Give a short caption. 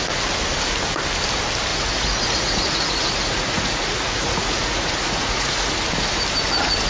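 Steady rushing of a waterfall.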